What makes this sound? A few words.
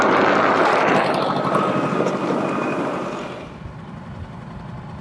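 scooter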